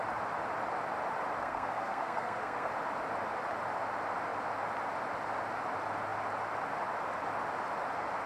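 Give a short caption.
Steady, even rushing outdoor noise with a faint low hum underneath; no bird calls stand out.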